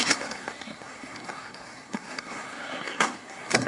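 Light clicks and rustling of camping gear being handled, with a stainless steel cup being packed.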